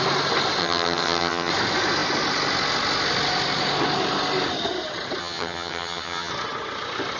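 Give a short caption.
John Deere 450G LGP crawler dozer's diesel engine running steadily.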